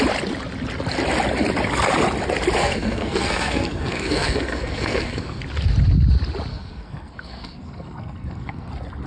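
Water sloshing and swishing at the edge of flooded water, in several surges over the first half. Wind rumbles on the microphone about five and a half seconds in, then a quieter steady wind hiss follows.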